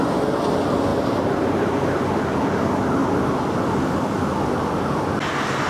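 Street traffic noise with a siren's repeated rising and falling wail over it. The sound changes abruptly shortly before the end.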